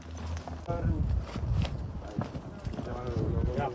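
People's voices calling out over the scattered knocks and footsteps of firefighters moving with their gear over rough ground.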